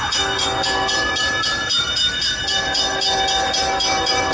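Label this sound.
train horn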